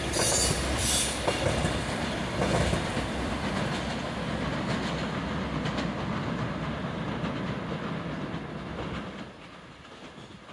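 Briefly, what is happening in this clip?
Two coupled Alstom Coradia LINT diesel multiple units passing close by, engines running and wheels squealing high.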